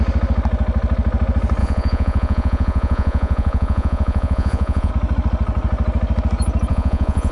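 Macbor Montana XR1 125cc single-cylinder four-stroke engine running at low revs with a steady, rapid, even pulse, held off the throttle while the trail bike goes down a steep slope.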